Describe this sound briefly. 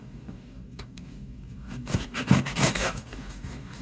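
Folding utility knife slitting packing tape along the seams of a cardboard shipping box: a few short scraping strokes.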